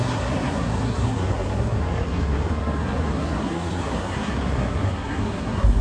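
City street traffic at an intersection: cars passing with a steady low rumble and general street noise.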